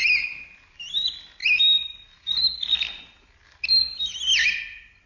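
Squeaky hand-cranked spiralizer being turned: about six short, high-pitched squeaks, several falling in pitch, with pauses between turns.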